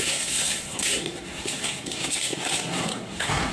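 Washed rice grains poured by hand from one plastic bowl into another, a soft rustling with irregular clicks of the plastic bowls and a dull thump near the end.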